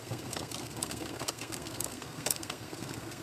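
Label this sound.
keyboard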